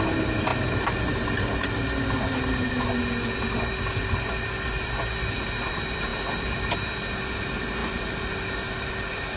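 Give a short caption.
Jet cockpit noise during the landing rollout.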